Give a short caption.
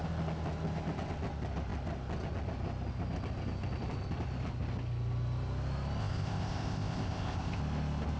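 Can-Am Commander 1000 XT's Rotax V-twin engine running under load while the side-by-side pushes snow with its plow.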